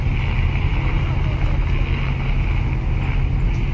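Steady open-air harbour ambience: a low rumble of wind on the microphone with distant boat traffic, and a steady hiss in the upper range, with no distinct events.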